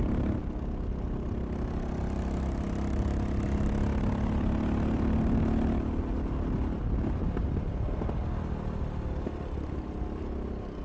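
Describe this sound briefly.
Royal Enfield Bullet 500's single-cylinder four-stroke engine on the move, pulling up through the revs several times, each rise in pitch ending in a drop as it shifts or eases off, with steadier, lower-revving stretches between.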